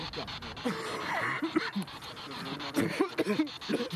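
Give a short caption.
Spirit box (ghost box) sweeping through radio stations.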